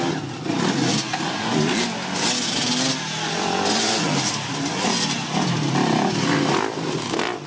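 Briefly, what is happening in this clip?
Enduro dirt-bike engines revving, with the revs rising and falling repeatedly as riders work the bikes over large logs, mixed with steady crowd chatter.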